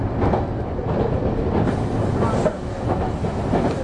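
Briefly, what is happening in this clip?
Meitetsu electric train running on the line, heard from inside the leading car: a continuous running rumble with repeated clicks of the wheels passing over rail joints.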